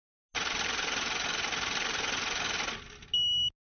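A rapid, even mechanical rattle for about two and a half seconds that fades out, followed by a short, high, steady beep-like tone.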